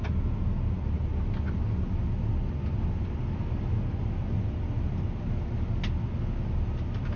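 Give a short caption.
John Deere combine harvester's engine running steadily, heard from inside the cab as a low rumble with a few faint clicks.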